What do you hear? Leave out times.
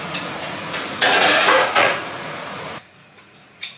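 Kitchen clatter of dishes and utensils.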